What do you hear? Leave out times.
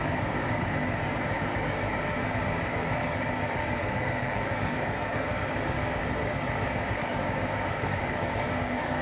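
Washing machine drain pump running with a steady hum but failing to empty the drum: the sump and pump are clogged with silt-like tea sediment from boil-washing tea bags.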